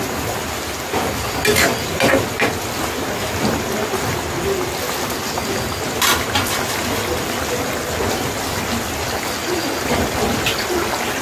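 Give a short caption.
A steel ladle stirring a pork and potato curry in a metal wok.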